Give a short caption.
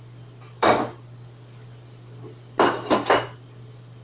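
Kitchenware knocking and clinking as it is handled: six sharp, ringing hits.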